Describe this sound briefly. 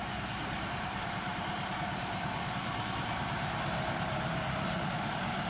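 Turbo-diesel engine of a Kubota L50 tractor running steadily under load as it pushes and levels soil with its front blade.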